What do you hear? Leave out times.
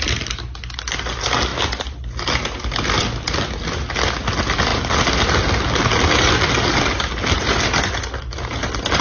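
A plastic bag of Flamin' Hot Cheetos crinkling as it is handled and tipped, with the Cheetos spilling out onto a paper burrito wrapper.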